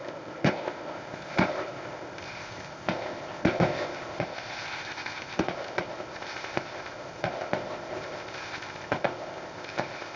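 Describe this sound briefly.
Fireworks display.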